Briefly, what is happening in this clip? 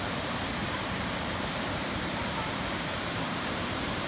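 Waterfall cascading over rocks into a pool: a steady, unbroken rush of falling water.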